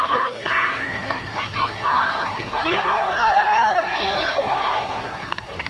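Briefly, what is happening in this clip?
Several voices shouting and calling to one another across a soccer field, with many overlapping yells and no clear words.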